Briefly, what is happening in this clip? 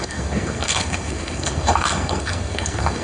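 Close-miked chewing of a cheese, pork loin and pineapple pizza: a string of short, wet mouth clicks and smacks at irregular intervals.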